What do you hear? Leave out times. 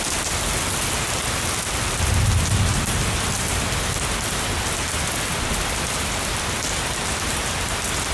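Steady rain falling on a window, with small drop ticks throughout. Three low rumbles of distant thunder come through it.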